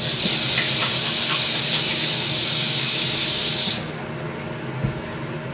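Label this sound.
water tap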